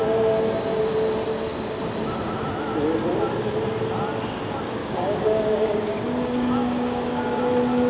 Soundscapes > Urban
Loud India (Puja time, night flow) Uttaranchal India Rishikesh Swargashram
Sound recorded in India where I explores the loudness produced by human activity, machines and environments in relation with society, religion and traditional culture.
bells, Hindu, Hinduism, Temple, Yoga